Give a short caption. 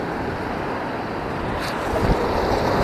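Steady rush of surf breaking on rocks, with wind buffeting the microphone.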